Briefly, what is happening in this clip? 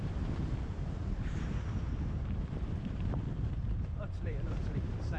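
Wind buffeting the microphone of a camera riding on a fast-moving homemade e-bike: a steady, loud rumble.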